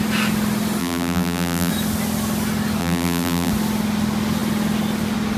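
Steady, loud machine hum at one unchanging pitch from the running machinery of a spinning kiddie helicopter carnival ride.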